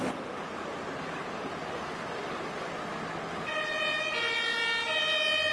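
Rushing floodwater, joined about three and a half seconds in by a two-tone emergency-vehicle siren switching back and forth between a high and a low note.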